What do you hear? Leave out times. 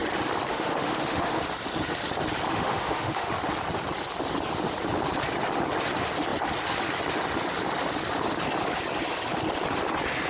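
Rough surf breaking and washing up a sandy beach, a steady rush of waves, with wind buffeting the microphone.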